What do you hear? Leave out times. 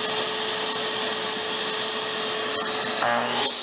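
DeWalt compound miter saw cutting cedar boards.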